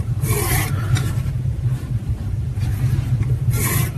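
Pencil lead scratching faintly across paper as lines are drawn along a ruler edge: two short strokes, one about half a second in and one near the end, over a low steady hum.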